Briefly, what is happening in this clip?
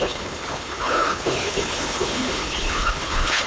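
Steady hiss of a steaming, simmering pot of fish on the stove.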